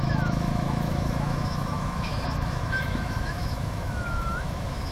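Outdoor ambience: birds giving a few short whistles, one falling, one level and one dipping then rising near the end, with small high chirps between, over a faint low hum.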